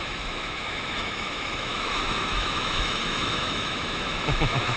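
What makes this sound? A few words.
ocean waves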